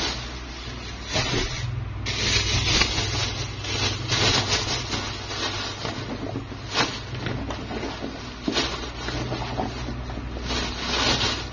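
A thin plastic bag crinkling and rustling in irregular bursts as pieces of cut squash are packed into it by hand, with hands scooping squash pieces in a plastic basin.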